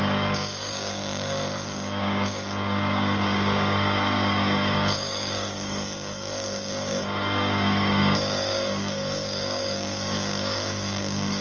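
Tool and cutter grinder switched on, its motor and diamond grinding wheel running with a steady hum. A steel screwdriver bit is passed across the wheel to regrind its worn tip, giving a high-pitched grinding whine in several spells that start and stop as the bit meets and leaves the wheel.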